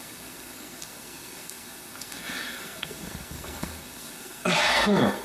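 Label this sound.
throat clearing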